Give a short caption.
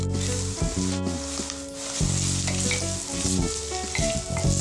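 Garlic, chili and parsley sizzling in hot oil in a pot, a steady hiss with small crackles, stirred with a wooden spatula. Low sustained tones sound underneath.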